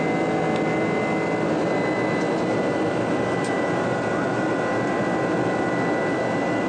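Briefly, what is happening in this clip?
Inside the cabin of a Boeing 747-400 in flight: the steady noise of its General Electric CF6 turbofan engines, with a high steady whine and a lower hum over an even rushing sound.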